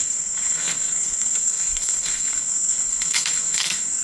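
Steady high-pitched drone of rainforest insects, with a few short sharp knocks or rustles in the last second and a half.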